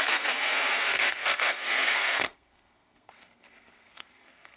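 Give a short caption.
Info Mate shortwave radio being tuned across the band: three loud bursts of static hiss that cut in and out abruptly.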